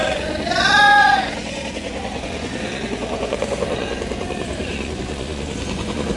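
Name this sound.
engine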